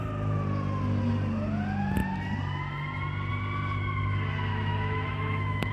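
Fire engine siren wailing: its pitch falls for about the first second and a half, then climbs and holds high, over a steady low rumble.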